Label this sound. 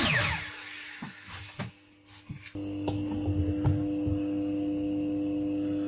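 router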